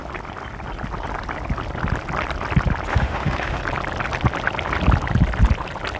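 Thick fish curry bubbling at a full boil in an earthenware pot, a dense crackle of small bursting bubbles with a few louder pops in the second half. The curry is nearly done.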